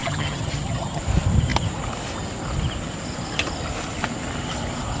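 Low rumble of wind on the microphone with light rustling and scattered soft clicks of footsteps through tall grass.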